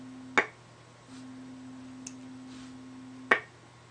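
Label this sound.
test tone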